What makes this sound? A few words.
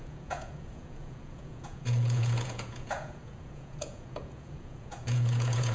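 sewing machine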